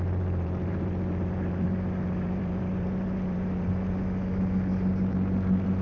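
Heavy truck's diesel engine droning steadily under load while climbing a hill, heard from inside the cab. The drone cuts off suddenly near the end.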